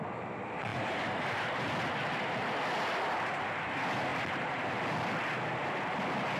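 Another train passing close alongside on the adjacent track in the opposite direction, a loud steady rush of wheels and air heard from the open door of a moving passenger train. It cuts in suddenly and grows louder about half a second in.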